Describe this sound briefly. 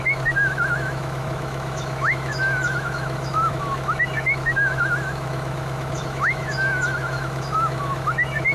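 Tractor engine running steadily at an even pitch. Over it.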